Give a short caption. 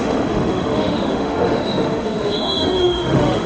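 R46 subway train pulling into the station and slowing to a stop: a rumble that gradually eases, with several high-pitched squeals as it brakes.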